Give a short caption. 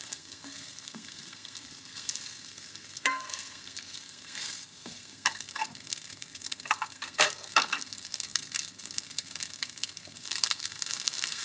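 Egg-coated rice frying in a cast-iron braiser, sizzling while a wooden spatula stirs and scrapes it, with scattered clicks and knocks.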